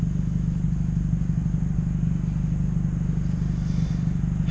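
2017 Honda Civic's four-cylinder engine running steadily, a low even drone heard from inside the cabin. A brief rustle comes near the end.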